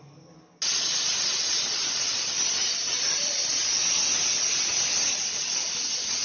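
Pressure cooker whistling: a faint steam hiss, then about a second in the weight lifts and a loud, steady, high-pitched jet of steam blows out. This is one of the whistles that are counted to time the cooking.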